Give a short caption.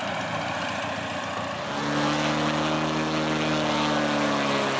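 Large-scale RC aerobatic model plane's propeller engine running up on the ground.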